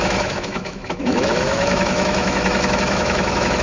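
Sewing machine running with a steady whirring hum. It slows and fades for a moment about a second in, then starts up again with a rising whine and runs on steadily.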